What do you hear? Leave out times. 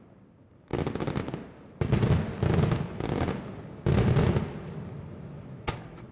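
Daytime fireworks display.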